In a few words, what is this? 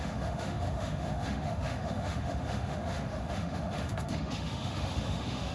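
washing machine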